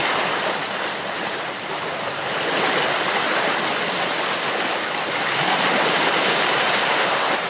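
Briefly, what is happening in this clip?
Ocean surf.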